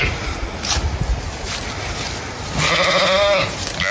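Zwartbles sheep bleating: one wavering bleat about three seconds in, then a second, louder bleat starting just before the end.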